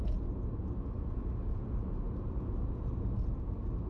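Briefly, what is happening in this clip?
Road noise inside a car's cabin at a steady cruise of about 45–50 mph: a deep, even rumble of tyres and engine that holds steady throughout.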